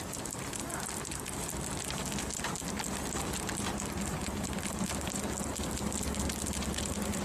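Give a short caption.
Several young rabbits nibbling a peeled banana close to the microphone, a dense run of small wet clicks and crackles from their mouths.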